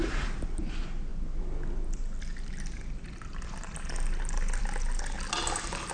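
Water being poured from a small container into a small cup, trickling faintly, until the cup overflows.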